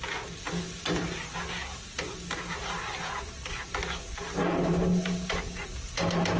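Grouper fillets sizzling on a wood lump charcoal grill, with scattered crackles. Near the end comes a louder rapid run of clicks.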